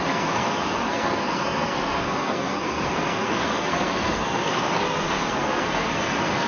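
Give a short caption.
Hand-held gas torch burning with a steady, unbroken hiss as it heats an aluminum angle bracket.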